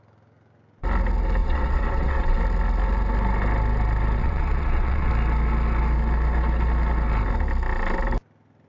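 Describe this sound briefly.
A Yamaha Grizzly ATV fording a creek.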